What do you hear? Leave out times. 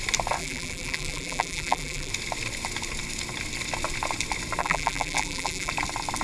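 Underwater crackle.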